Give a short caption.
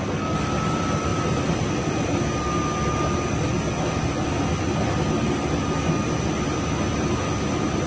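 Electric irrigation pump and its variable speed drive running: a steady machinery hiss with a thin, constant high whine and a fainter tone that wavers slightly.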